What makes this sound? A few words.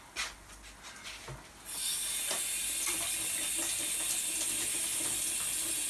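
hiss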